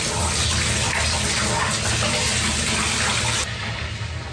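Bath tap running, water pouring steadily into a filling bathtub; the sound turns duller for about a second near the end.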